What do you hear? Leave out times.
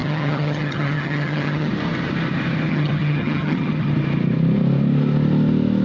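Motor vehicle engine running close by.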